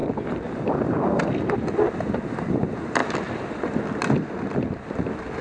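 Roller hockey play: a steady rumble of inline skate wheels on the rink surface, with several sharp clacks of sticks and puck.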